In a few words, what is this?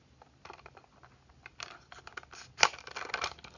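slime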